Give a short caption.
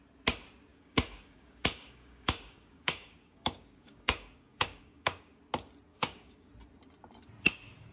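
Hand hammer striking a red-hot steel knife blade on a railway-rail anvil.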